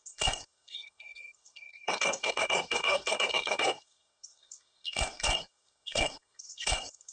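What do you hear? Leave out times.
Miniature clay bricks clinking and tapping as they are handled and set in place.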